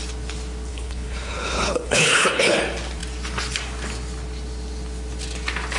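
A person coughs about two seconds in, over a steady low hum, with faint rustling of paper pages.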